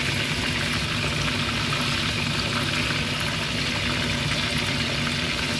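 Chicken breast pieces shallow-frying in hot oil in a frying pan: a steady, dense sizzle that starts abruptly just after the beginning.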